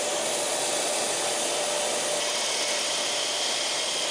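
Festool CT26 dust extractor running steadily, drawing air through its hose: an even rush of air with a steady whine on top.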